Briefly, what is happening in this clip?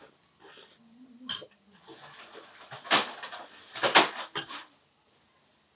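People eating at a table: wet chewing and slurping mouth sounds mixed with scattered light clicks of metal chopsticks and tongs against plates and the grill pan, with a few louder, noisier bursts.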